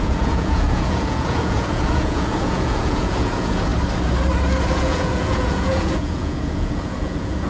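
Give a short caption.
Düsseldorf Airport SkyTrain, a suspended monorail, running: a steady low rumble with a motor hum.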